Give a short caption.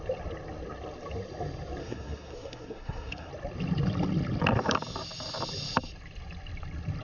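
Scuba regulator breathing heard underwater.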